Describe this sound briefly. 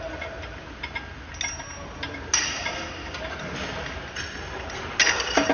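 Metal gym equipment clinking and clanking, a steel handle and weight plates knocking together.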